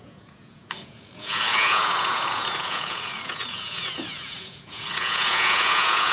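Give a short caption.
NRT Pro 500HD corded electric drill boring through a 3 mm steel plate with a 5 mm HSS bit.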